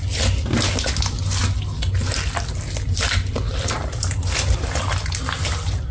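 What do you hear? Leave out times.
Thick mixed slime with small foam beads in it, kneaded and stretched by hand: a steady run of small wet clicks, pops and crackles.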